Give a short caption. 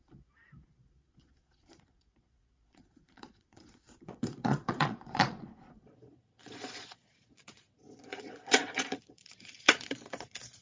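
Bursts of rustling and scraping handling noise, with a few sharp knocks, as a leather crossbody bag and its detachable leather and webbing straps are picked up, moved and laid on a table; there are short quiet gaps between the bursts.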